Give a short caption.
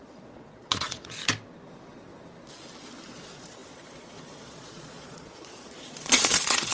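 Hands squeezing, stretching and poking slime, making dense crackling and popping clicks in bursts.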